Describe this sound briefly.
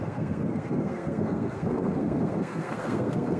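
Wind buffeting the microphone on a moving motorbike, with the bike's running and road noise underneath.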